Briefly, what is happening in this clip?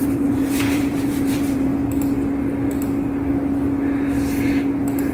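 A steady low hum at one pitch from running equipment, with a dozen or so faint, short clicks scattered through it.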